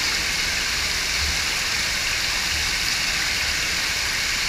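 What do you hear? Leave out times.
Tall, narrow waterfall: falling and splashing water making a steady, even hiss.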